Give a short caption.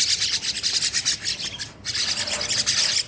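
A cage of young common myna chicks giving a dense chorus of overlapping begging calls, many birds at once and without a break.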